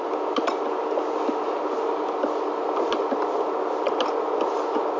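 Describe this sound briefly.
Scattered faint clicks of a computer keyboard and mouse over a steady hum.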